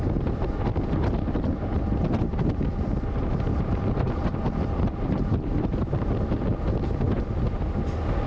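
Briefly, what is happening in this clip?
Wind buffeting the microphone on a moving freight train, over the steady rumble of the wagons rolling on the rails, with a faint steady whine underneath.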